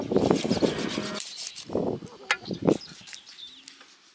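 Large knife cutting into a whole raw plucked chicken, slicing through skin and joint: one long stroke in the first second and a half, then two short strokes, then quieter.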